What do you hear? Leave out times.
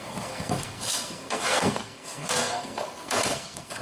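A large sheet-metal panel being hand-bent over a metal-topped table to preform its edge: the sheet flexes and rubs on the table with a series of sharp pops and clatters.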